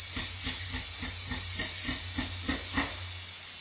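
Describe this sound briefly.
A steady, high-pitched drone of singing insects.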